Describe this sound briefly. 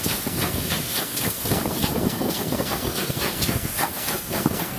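GWR pannier tank steam locomotive under way, a loud steady hiss of steam and exhaust over the running of the train, heard from a carriage window just behind the engine.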